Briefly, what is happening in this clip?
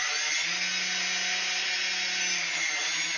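The four brushless motors of a Micro Gear CX20 quadcopter, props off, spinning up as soon as it is armed after ESC calibration.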